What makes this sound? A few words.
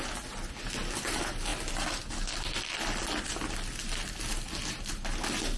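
packaging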